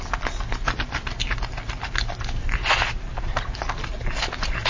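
Close-miked eating sounds of kimchi fried rice: wet chewing and small mouth clicks, with a short louder scrape or slurp about two and a half seconds in.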